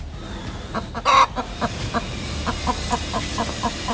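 A hen clucking: one louder call about a second in, then a rapid run of short clucks, several a second. She is crouched over her ducklings, guarding them from an approaching cobra.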